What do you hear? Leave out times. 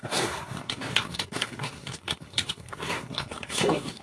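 Eating sounds of rice and dal eaten by hand: fingers squishing and mixing wet rice on steel plates and mouths chewing and smacking, in quick irregular clicks.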